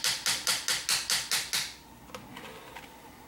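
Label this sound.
hammer and chisel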